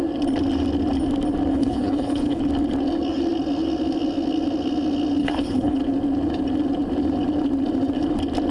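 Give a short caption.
Steady road and wind noise of a bicycle riding along an asphalt road, picked up by a camera mounted on its handlebar: a constant, even hum with a low rumble underneath.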